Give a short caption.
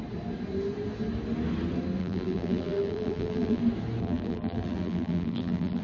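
Interior running noise of a Trolza-5275.07 Optima trolleybus under way.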